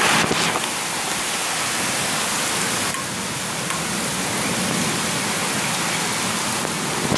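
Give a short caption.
Heavy rain falling steadily in a thunderstorm.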